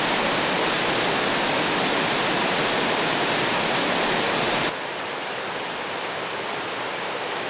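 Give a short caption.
Waterfall white water rushing in a steady, even hiss-like roar that jumps abruptly louder or quieter several times.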